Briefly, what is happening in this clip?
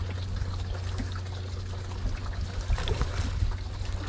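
Water lapping and trickling against a small boat's hull, with a steady low rumble underneath.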